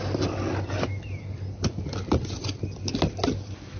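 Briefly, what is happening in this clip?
Cardboard box of a robot mower being opened and unpacked by hand: a bunch of keys jangles, and cardboard and plastic wrapping rustle and knock, with several sharp clicks and knocks.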